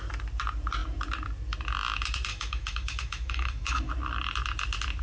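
A run of light, irregular clicks with soft rustling from a hot glue gun and crocheted pieces being handled to glue a leaf on, over a faint low hum.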